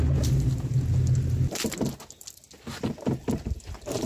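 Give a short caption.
Water being poured and splashed over a scooter during a hand wash, with irregular splashes and drips.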